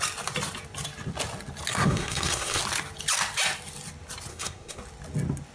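Plastic cling film crinkling and crackling as it is stretched over a glass bowl and pressed down around the rim, with the sharpest crackle about two seconds in and a couple more a little after three seconds.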